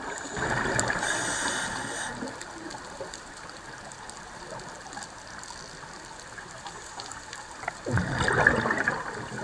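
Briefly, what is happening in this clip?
Scuba regulator breathing underwater.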